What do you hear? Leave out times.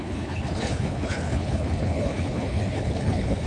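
BNSF freight train of open-top hopper cars rolling past: a steady noise of steel wheels on rail, slowly growing louder.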